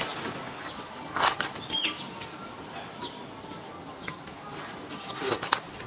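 Scattered soft rustles and clicks of dry leaf litter as a mother monkey and her nursing newborn shift about, with a couple of brief high chirps.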